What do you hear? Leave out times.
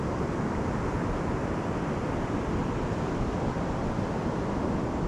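Pacific surf breaking and washing up a sandy beach in a steady rush of noise, with wind rumbling on the microphone.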